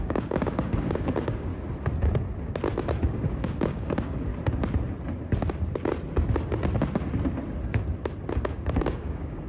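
Fireworks display: aerial shells bursting in quick irregular succession, many sharp bangs, several a second at times, over a continuous low rumble.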